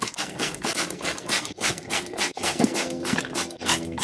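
Hand trigger spray bottle squirting diluted degreaser onto a bike frame in quick repeated pumps, about four to five sprays a second.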